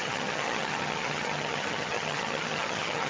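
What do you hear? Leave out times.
Shallow mountain stream running over rocks.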